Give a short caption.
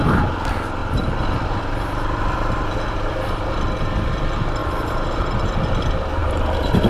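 Hero XPulse 200 single-cylinder motorcycle riding slowly over a rough off-road stretch. The engine runs under steady wind and road noise.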